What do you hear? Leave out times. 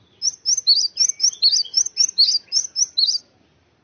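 Cinereous tit singing.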